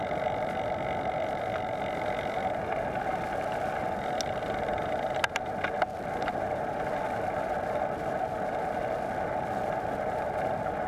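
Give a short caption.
Steady rushing noise of a bicycle in motion: tyres rolling on the path and wind across the camera microphone.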